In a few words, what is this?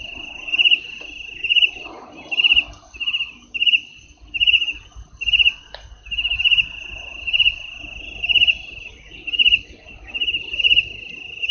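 cricket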